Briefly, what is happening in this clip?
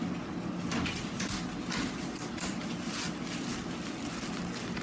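Sheets of tissue paper rustling and crinkling as they are folded and creased by hand.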